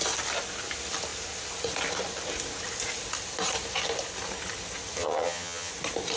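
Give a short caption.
Crab pieces in curry paste sizzling in a large metal pan while a metal spoon stirs them, with frequent scrapes and knocks of spoon and crab shells against the pan.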